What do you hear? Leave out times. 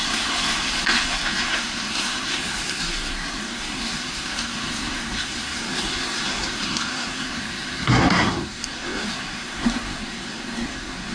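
Bass fillets sizzling in butter in a frying pan, with small clicks and scrapes of a spatula as the fish is lifted out onto plates.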